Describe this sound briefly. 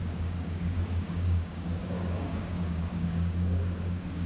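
Conveyor-belt lift running with a steady low hum inside a corrugated metal tunnel, with faint voices now and then.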